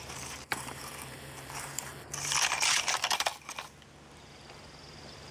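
Dry dirt and clods crunching and scraping, loudest in a crackly burst of a little over a second about halfway through, after a single click near the start.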